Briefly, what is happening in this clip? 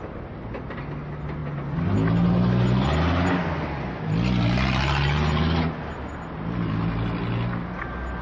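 Zebra braying.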